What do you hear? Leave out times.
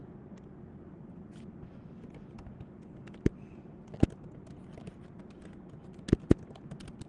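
Irregular keystrokes and clicks on a computer keyboard, typing in short bursts with pauses, over a faint steady hum.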